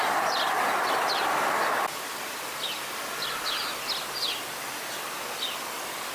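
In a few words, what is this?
birds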